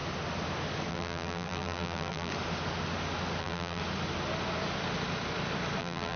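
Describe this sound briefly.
Narrowboat engine running steadily at low speed, a deep even hum.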